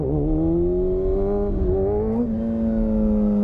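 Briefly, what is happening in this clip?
Kawasaki ZX-6R's inline-four engine under way.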